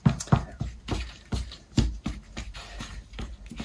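Wooden craft stick stirring thick acrylic paint and pouring medium in a plastic cup, scraping and knocking against the cup's sides and bottom in a string of irregular soft clicks.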